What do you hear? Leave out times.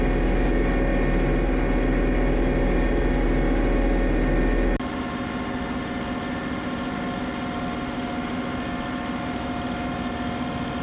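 John Deere 2038R compact tractor's three-cylinder diesel engine running steadily while pulling a chain harrow drag across pasture.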